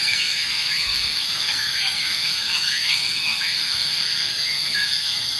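Nature ambience: a steady high-pitched insect drone with short bird chirps scattered through it.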